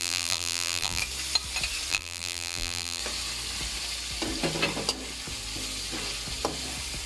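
Chicken livers and chicken pieces sizzling as they fry in oil in a wok, a little louder just after the livers go in. A metal spatula stirs them, scraping and clicking against the wok.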